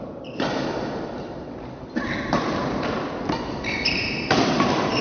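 Badminton rally: sharp racket strikes on the shuttlecock, four or so spread over a few seconds, with a burst of shoe squeaks on the court floor about three and a half seconds in.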